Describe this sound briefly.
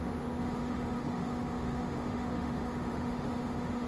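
Steady, unbroken drone of refrigeration machinery running: Thermo King refrigerated trailer units and rooftop cooling equipment. It sounds like an idling engine, with a constant low hum and a few fainter higher tones over a dense noise.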